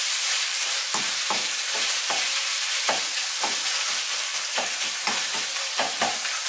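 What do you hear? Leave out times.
Minced beef sizzling steadily as it fries in butter and oil in a pan, with scattered knocks and scrapes as a plastic mince masher presses and breaks up the meat.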